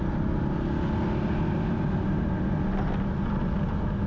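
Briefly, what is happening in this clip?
Motorcycle engine running on the move, with heavy wind rumble on the action camera's microphone.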